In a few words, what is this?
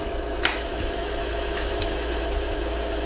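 laser welder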